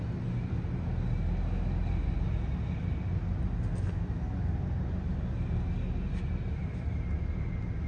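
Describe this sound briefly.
Steady low rumble of outdoor city ambience, with road traffic in it.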